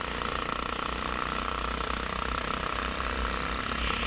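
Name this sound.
kart engine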